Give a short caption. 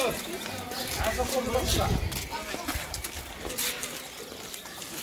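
Background voices of children chattering.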